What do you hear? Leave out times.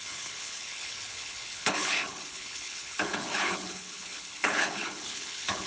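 Chicken pieces sizzling steadily on a hot Blackstone steel flat-top griddle. A metal spatula scrapes and turns them across the steel surface in about six short strokes.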